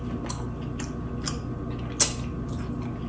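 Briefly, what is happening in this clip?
Close-miked eating.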